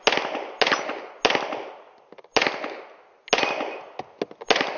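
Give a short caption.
Gunfire from a 3-gun stage.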